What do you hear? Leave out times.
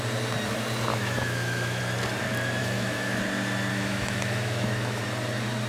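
Upright bagless vacuum cleaner running steadily as it is pushed over carpet, a constant motor hum.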